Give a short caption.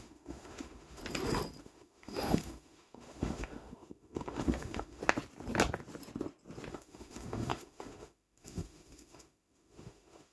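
Zipper on a non-woven fabric storage bag being pulled open in a series of short rasping strokes, mixed with the rustle and crinkle of the fabric being unfolded and handled.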